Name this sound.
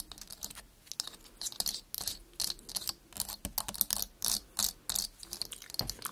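fingernails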